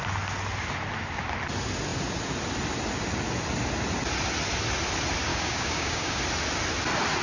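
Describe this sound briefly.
Water pouring over the Grafton Dam's spillway on the Milwaukee River.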